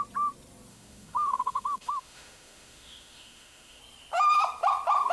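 Zebra dove (Bangkok-type perkutut) cooing. Short runs of quick notes come at the start and again about one and a half seconds in. After a pause of about two seconds, a loud, rapid series of coos starts near the end, about three notes a second.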